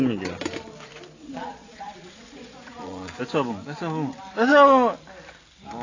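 People's voices making short, drawn-out vocal sounds without clear words, several falling in pitch, loudest at the start and about four and a half seconds in.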